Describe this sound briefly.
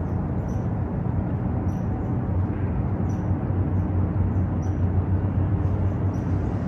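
Forest ambience.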